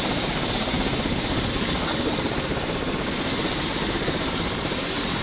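Turbine helicopter running on the ground: a loud, steady roar of engine and rotors with a thin, steady high whine over it.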